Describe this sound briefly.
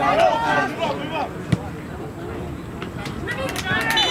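Players and coaches shouting across an outdoor soccer field.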